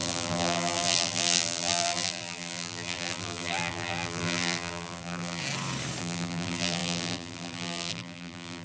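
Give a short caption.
Small dirt bike engines, among them Honda CRF110 single-cylinder four-strokes, revving as the bikes ride round a motocross track, the pitch climbing and dropping over and over as the riders open and close the throttle.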